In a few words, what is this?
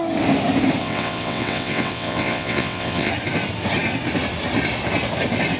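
train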